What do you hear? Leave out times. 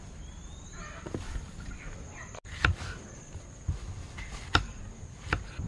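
A kitchen knife cutting cucumber, with a few sharp clicks and taps of the blade against the wooden chopping block.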